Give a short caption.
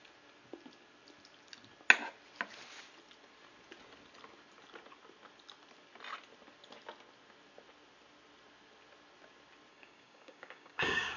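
Close-up eating sounds of a person chewing mouthfuls of spaghetti in sauce, with small wet mouth clicks scattered throughout.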